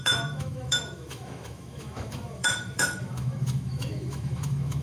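Steel pestle pounding soft boiled chickpeas in a stainless steel mortar: irregular ringing metal clinks each time the pestle hits the bowl, several sharp ones in the first second and again around three seconds in, with lighter taps between.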